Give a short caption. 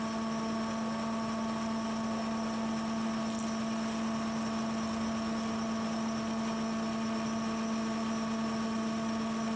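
Engine of the machine driving a hydraulic stump auger, running steadily with a constant hum.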